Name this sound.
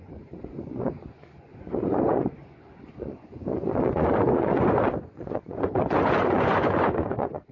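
wind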